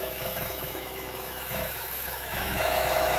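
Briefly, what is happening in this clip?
Harbor Freight TailGator 700-watt portable generator's small two-stroke engine running steadily, with a constant engine tone.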